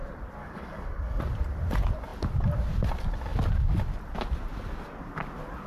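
Footsteps crunching on a stony dirt path, a string of separate steps, with a heavy low rumble on the microphone about halfway through.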